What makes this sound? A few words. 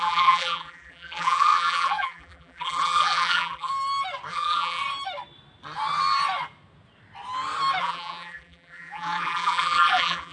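goose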